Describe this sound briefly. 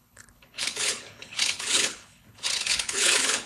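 Rotary telephone finger dial being dialled: about eight digits, each a short whirring, clicking return of the dial, some shorter and some longer.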